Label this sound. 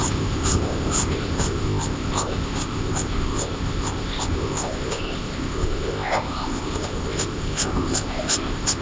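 marker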